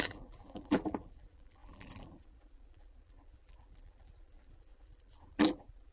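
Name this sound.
plastic packet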